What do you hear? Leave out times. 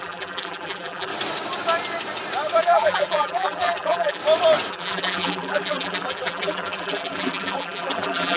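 Off-road 4x4 engine revving hard as it drives through mud, its pitch rising and falling in two loud surges.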